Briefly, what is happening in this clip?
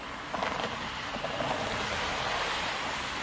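Road traffic.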